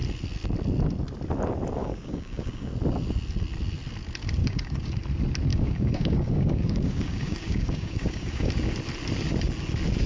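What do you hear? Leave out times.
Mountain bike riding fast over a rough, stony trail: tyres rumbling and crunching over gravel and rocks, with frequent rattles and knocks from the bike, and wind buffeting the microphone.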